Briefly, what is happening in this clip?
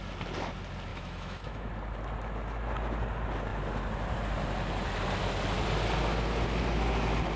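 UAZ off-roader's engine running as it drives through slush and ruts on a snowy track, getting steadily louder as it approaches.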